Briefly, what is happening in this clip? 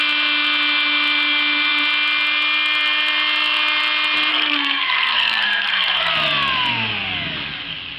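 Dremel rotary tool spinning an abrasive-impregnated rubber polishing bit against the slot edge of an air-rifle pump tube, a steady high whine as it polishes the edge smooth.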